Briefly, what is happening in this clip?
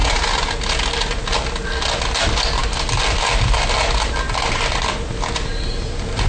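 Crinkling and crumpling of something held and worked in the hands, in irregular bursts of small crackles, over a faint steady hum.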